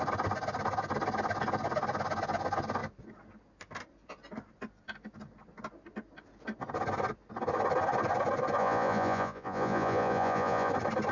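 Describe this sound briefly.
Metal part clamped in a bench vise being cut and filed by hand: four spells of quick back-and-forth scraping strokes with short pauses between, the last spell quieter and made by a flat file pushed two-handed across the work.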